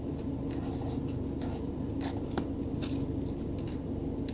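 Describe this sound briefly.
Ballpoint pen writing numbers on notebook paper: short, scratchy strokes in irregular runs. A steady low hum sits underneath.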